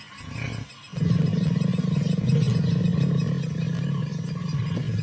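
Lioness growling: a low, steady rumble that sets in about a second in and carries on.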